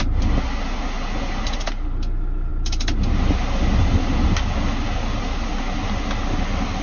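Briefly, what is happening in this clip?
Kia Bongo 3 truck idling, heard inside the cab as a steady low hum, while dashboard buttons on the audio unit and the climate controls click several times.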